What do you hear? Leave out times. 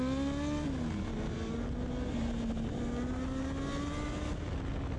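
KTM Duke 390's single-cylinder engine heard from on board at speed, with rushing wind.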